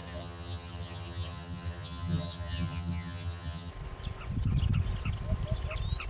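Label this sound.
insect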